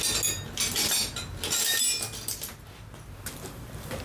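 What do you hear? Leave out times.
Metal parts of a scooter starter motor clinking and knocking together as they are handled and fitted.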